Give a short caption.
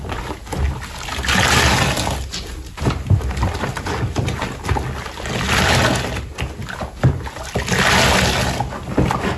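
Soapy foam sponges squeezed by hand in a basin of sudsy water: wet squelching.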